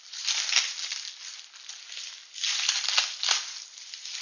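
Thin plastic wrapping crinkling as it is handled and pulled away from a plastic nursery pot, in irregular rustles with two louder surges, about a second in and about three seconds in.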